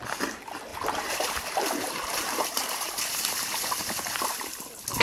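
A German shepherd splashing through shallow lake water as it comes ashore, then shaking itself dry and flinging off a spray of droplets.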